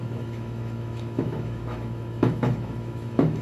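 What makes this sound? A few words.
hand handling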